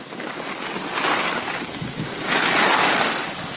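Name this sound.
skis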